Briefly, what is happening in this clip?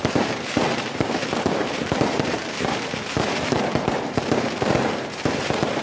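Firework display: a dense barrage of aerial shells bursting in rapid succession, bangs and crackling overlapping almost without pause.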